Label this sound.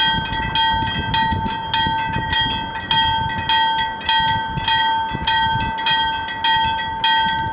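crossing bell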